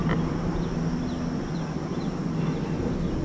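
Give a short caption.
Steady low background hum.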